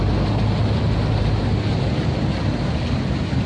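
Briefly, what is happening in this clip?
Fountain water jets falling and splashing into a pool: a steady, rain-like hiss of water.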